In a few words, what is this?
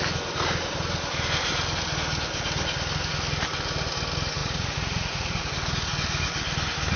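car engine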